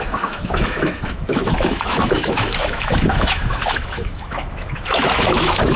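Hooked fish splashing at the water's surface beside the boat, louder near the end, with wind buffeting the microphone.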